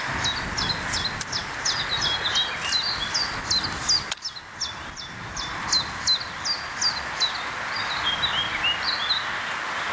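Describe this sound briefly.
Songbirds chirping: many short, quickly falling notes in rapid runs, over a steady background rush.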